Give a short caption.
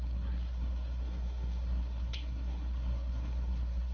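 Steady electrical mains hum with a ladder of overtones, the loudest sound throughout.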